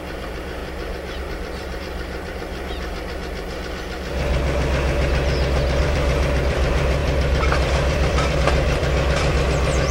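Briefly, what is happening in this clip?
Diesel engine of an SSB1200 switcher locomotive (a rebuilt EMD SW9) pulling a short grain train.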